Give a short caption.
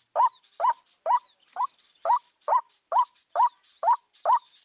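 White-breasted waterhen calls.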